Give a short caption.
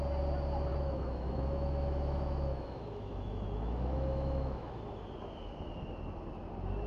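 A river boat's engine running under way, with a low hum and a high whine, over water rushing and splashing along the hull.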